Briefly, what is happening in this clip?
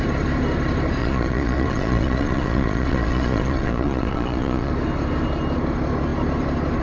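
A boat engine running steadily, a constant low drone with a steady hum of tones.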